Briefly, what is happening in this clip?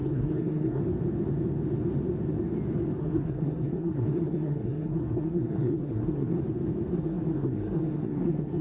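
Steady cabin noise of a Boeing 757-200 in flight, heard inside the cabin at a window seat: the even rush of air and engines, with a steady low hum.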